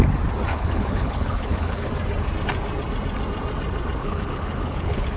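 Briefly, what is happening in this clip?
Four-cylinder carburetted engine of a 1971 BMW 2002 idling steadily, freshly rebuilt and running smoothly.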